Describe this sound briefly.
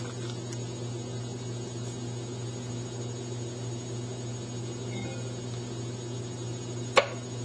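A clear plastic bag of frozen bananas crinkling in three short bursts as it is handled, with two sharp knocks in between. A steady low hum runs underneath.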